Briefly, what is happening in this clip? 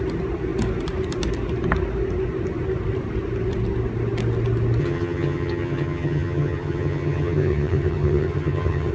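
Steady room hum in a large gymnasium.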